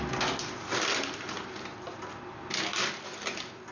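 An oven's wire rack and a springform pan on baking paper being handled as the pan is set into the oven: rattling and paper crinkling in three short bursts.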